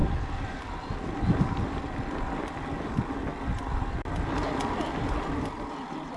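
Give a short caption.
Mountain bike riding over a rough dirt track: rumble and rattle of the bike and tyres over the bumpy ground, mixed with wind on the microphone.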